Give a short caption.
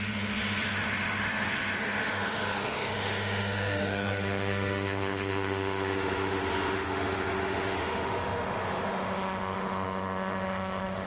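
Quicksilver MX ultralight's two-stroke engine and pusher propeller running at a steady pitch as the aircraft flies close past.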